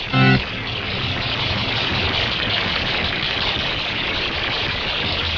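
Steady hiss of an old film soundtrack, with one short, low buzzy tone about half a second in.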